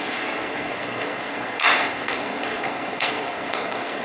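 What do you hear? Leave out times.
Playing cards dealt one at a time onto a stone countertop.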